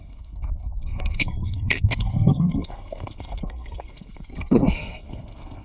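Underwater water noise around the camera: low rumbling and gurgling with many small clicks, swelling louder in the middle and with one short loud rush about four and a half seconds in.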